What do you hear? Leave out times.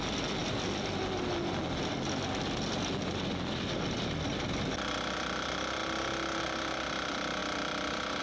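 Gasoline engine running on jet fuel instead of gasoline, a steady mechanical running sound.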